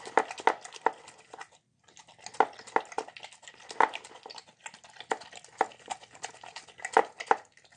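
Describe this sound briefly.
Dog eating soft rice and egg from a bowl: wet chewing and smacking.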